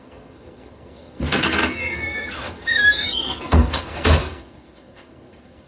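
A door creaking open, a high squeal that bends up and down in pitch for about two seconds, then two sharp knocks about half a second apart.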